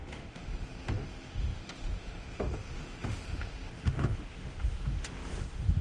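Steady low rumble of wind and water around a small fishing boat, with a few sharp knocks scattered through it.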